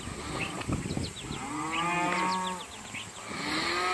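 Cattle from a herd of cows and calves mooing faintly as they are driven: one long call that rises and falls, about halfway through, and another starting just before the end.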